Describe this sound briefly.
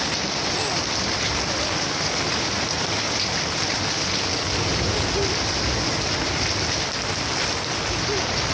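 Steady rain falling on garden plants and water-covered ground: an even, unbroken hiss with no let-up.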